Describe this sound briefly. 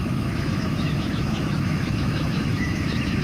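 Outdoor ambience: a steady low rumble under a rapid, high-pitched chirping that goes on throughout.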